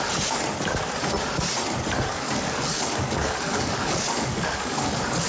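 Automatic disposable face mask making machine running: a continuous mechanical clatter with irregular sharp clacks and knocks from its moving parts.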